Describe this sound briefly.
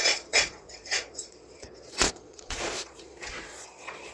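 Irregular light clicks, taps and rustles from a hand working a Harbor Breeze Tilghman ceiling fan's pull chains and glass light bowl.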